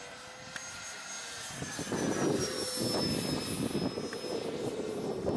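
High-pitched whine of the electric ducted fan in a radio-controlled MiG jet model as it flies overhead, falling slowly in pitch. Wind buffets the microphone, growing louder about one and a half seconds in.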